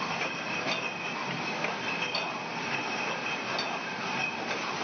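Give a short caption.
Wine bottling line running: glass bottles clinking and knocking as the filler and rotary capper move them along, over a steady machine noise with a high whine.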